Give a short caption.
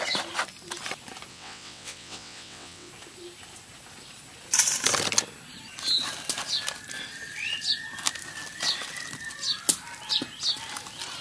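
A hand squelching and slapping thick pakoda batter in a steel bowl, working pieces of goat lung through it, in a run of short wet squishes.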